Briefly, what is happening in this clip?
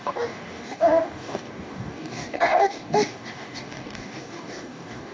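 A baby fussing while straining on his tummy.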